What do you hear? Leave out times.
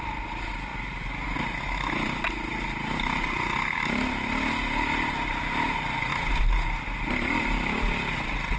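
Dirt bike engine running and revving up and down over uneven trail, heard close up from a camera on the bike, with occasional low thumps.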